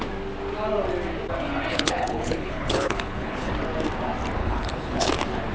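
Crispy fries being chewed close to a clip-on microphone, with a few sharp crunches about one and a half to two and a half seconds in and again near the end, over murmuring background voices.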